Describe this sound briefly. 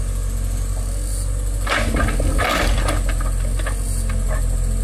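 A steady low, engine-like hum.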